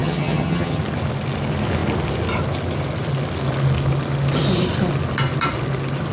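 A spoon stirring a thick stew of chicken, potatoes and kachnar buds in a metal pot, with soft scraping and two sharp clicks in quick succession about five seconds in, over a low steady hum.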